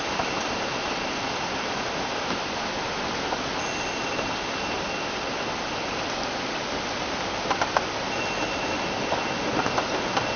from/behind window, Mladinska, Maribor, Slovenia - rain last night
30 May 2015